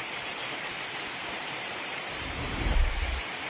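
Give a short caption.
Heavy rain mixed with hail: a steady hiss of hailstones and rain pelting the ground.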